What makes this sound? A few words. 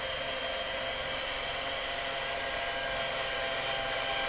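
hand mixer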